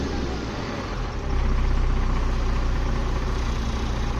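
A truck engine idling steadily, with a thick, deep exhaust note through its silencer. It gets slightly louder about one and a half seconds in.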